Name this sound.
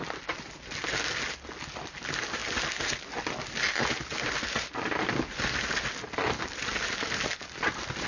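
duct hose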